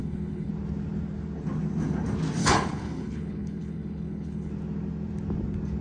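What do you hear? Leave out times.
Tow truck's engine running steadily as it slowly pulls an empty trailer out from under a building.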